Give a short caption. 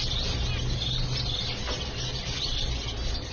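Caged zebra finches calling, a busy, continuous chatter of short high chirps and beeps from many birds.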